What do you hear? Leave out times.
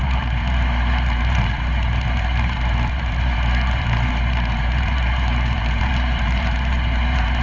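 Coleman CT200U mini bike's 196cc single-cylinder engine running steadily under way, loud and close.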